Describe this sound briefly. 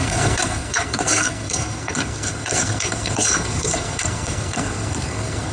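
Chopped onions and garlic sizzling as they fry in oil in a pot, stirred with a spatula that clicks and scrapes against the pot again and again.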